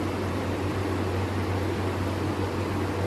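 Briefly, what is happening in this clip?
Steady hum of a running electric fan, with a strong low drone and an even whooshing noise above it.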